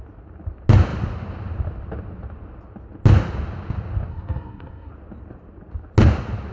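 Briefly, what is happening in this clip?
Daytime aerial firework shells bursting overhead.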